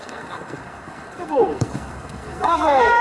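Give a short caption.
Football players shouting on the pitch.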